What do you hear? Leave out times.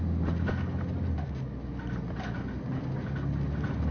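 Inside a 1999 NovaBus RTS transit bus under way: the Cummins ISC six-cylinder diesel drones low, swelling and easing several times. Short rattles and clicks from the bus body run through it.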